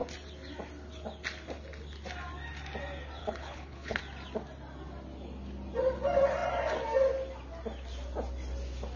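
Aseel rooster crowing once, about five and a half seconds in, a call lasting about a second and a half, with short clucks and taps scattered before and after.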